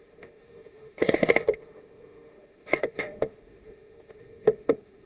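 Airsoft gun firing a short rapid burst about a second in, followed by a few single sharp cracks around three seconds in and again near the end.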